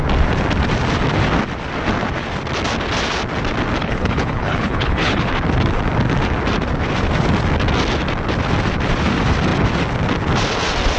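Wind buffeting the action camera's microphone as a 2017 Nukeproof Mega enduro mountain bike descends a rough dirt singletrack at speed, mixed with steady rolling tyre and trail noise.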